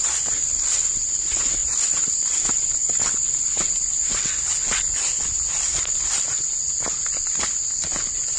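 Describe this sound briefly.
Footsteps walking at a steady pace on a grassy dirt track, over a steady high-pitched chorus of insects.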